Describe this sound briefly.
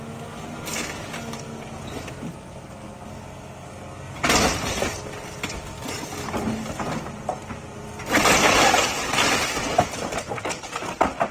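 John Deere excavator's diesel engine running while its bucket rips into a wood-framed house.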